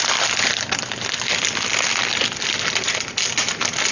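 Clear plastic packaging of a pair of 3D glasses crinkling and crackling continuously as hands work at opening it.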